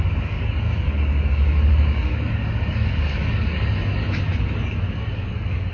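A low rumble that swells about one and a half seconds in and then slowly eases off, with a faint hiss above it.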